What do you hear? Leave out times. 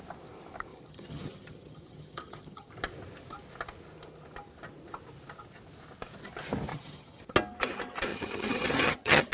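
Light metal clicks and taps as CV axle flange bolts are fitted by hand.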